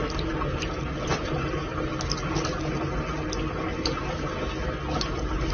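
Tap water running in a steady stream, with scattered soft wet clicks of a cat lapping at it.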